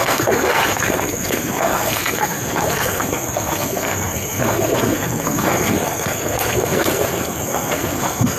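Footsteps of several people on wet stones and leaf litter, an irregular run of soft knocks and crunches, over a steady high insect drone.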